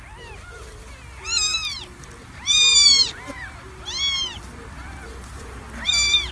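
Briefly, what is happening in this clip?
Young kittens mewing repeatedly, several high, thin cries that rise and fall in pitch, sometimes overlapping.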